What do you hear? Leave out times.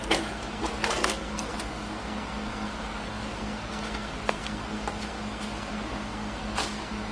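Scattered clinks and knocks of hand tools and metal parts as the front end of a car is taken apart, over a steady low hum.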